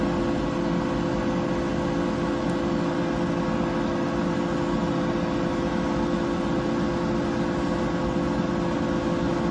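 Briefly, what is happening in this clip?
PiPO desktop laser cutting machine running idle with a steady whirring hum from its fans, holding several constant tones and never changing in level.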